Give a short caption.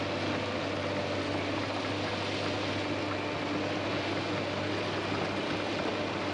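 Case crawler dozer's diesel engine working under load while its steel tracks clatter over broken rock as the blade pushes dirt and stone.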